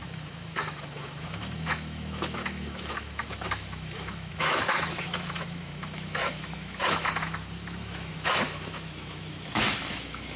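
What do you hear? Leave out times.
A long-pole harvesting sickle (egrek) is pulled through oil palm fronds, making about six brief rustling, cutting swishes.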